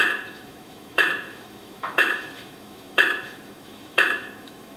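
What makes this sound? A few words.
metronome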